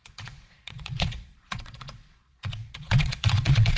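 Typing on a computer keyboard: a few scattered keystrokes, then a quick run of keys near the end.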